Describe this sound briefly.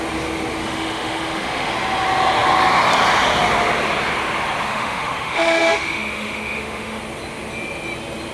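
Road traffic running steadily, swelling and fading as vehicles pass, with three short vehicle horn blasts.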